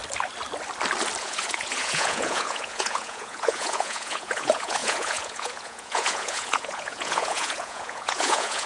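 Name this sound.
kayak splashing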